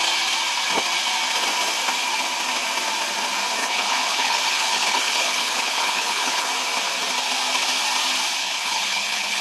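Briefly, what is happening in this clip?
Sawmill band saw running steadily while ripping planks, a continuous hissing whine with several steady tones that does not let up.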